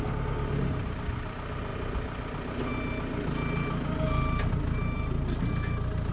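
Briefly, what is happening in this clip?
Engine oil pouring out of the drain of the 8V71 two-stroke Detroit Diesel, the stream dying away to scattered drips.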